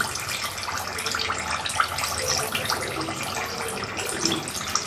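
Samosas deep-frying in oil on a low flame: a soft, steady sizzle with many small crackles.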